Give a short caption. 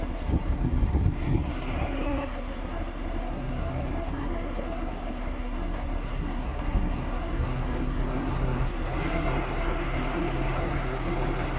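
DAF XF 440 truck's PACCAR MX-13 six-cylinder diesel idling steadily.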